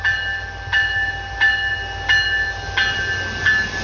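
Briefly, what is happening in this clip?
MBTA commuter train led by an MP36PH-3C diesel locomotive approaching and passing close by.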